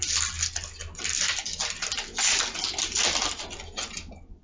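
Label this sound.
trading cards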